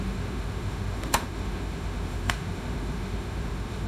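Two sharp clicks, the first louder, a little over a second apart, as a cover cap is pressed and snapped into the lock-cylinder access hole on the edge of an Acura MDX's front door, over a steady background hum.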